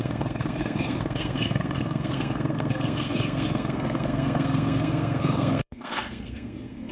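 A motor running with a steady low hum and faint clicks over it; it cuts off suddenly about five and a half seconds in, leaving a quieter background.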